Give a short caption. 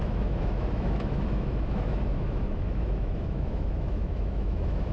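Steady road and engine noise of a car at highway speed, heard from inside the cabin, with a strong low rumble.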